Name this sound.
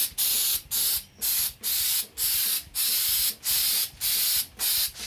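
spray can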